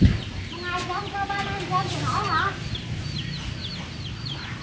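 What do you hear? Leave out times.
Animal calls.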